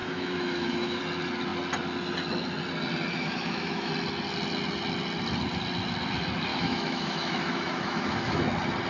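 Hitachi Zaxis 210 hydraulic excavator's diesel engine running steadily with a constant hum.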